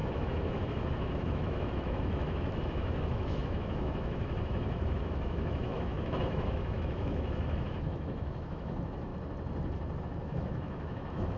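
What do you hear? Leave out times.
KiHa 187 series diesel railcar under way, heard inside the passenger cabin: a steady deep engine drone over wheel and rail noise while running through a tunnel.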